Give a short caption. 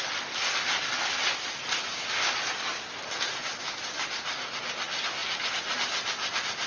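Plastic-gloved hands massaging hair dye through wet, dye-soaked hair at the roots: a continuous wet rubbing close to the microphone.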